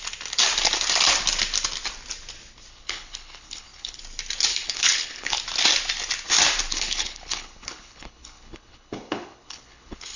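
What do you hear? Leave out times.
Foil wrappers of Panini Elite Extra Edition baseball card packs being torn open and crinkled by hand, in repeated bursts.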